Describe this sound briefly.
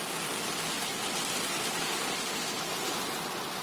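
Heavy rain drumming on a car's roof and windshield, heard from inside the car as a dense, steady hiss.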